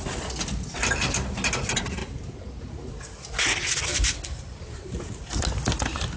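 Scattered light clicks and rustling of handling at a wooden, wire-mesh rabbit hutch, with a louder rustle about three and a half seconds in.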